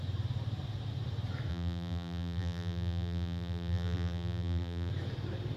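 A steady low motor hum, like an engine running nearby, holding level throughout, with a faint steady high buzz above it.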